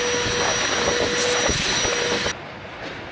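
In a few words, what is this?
vacuum cleaner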